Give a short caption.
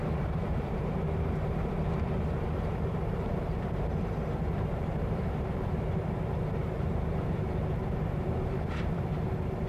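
Volvo B7R coach's six-cylinder diesel engine running steadily under way, heard from inside the passenger cabin together with road noise and a few light clicks.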